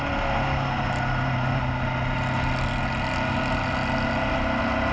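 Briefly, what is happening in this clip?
Motorcycle engine running steadily at cruising speed, heard from the riding bike with wind and road noise.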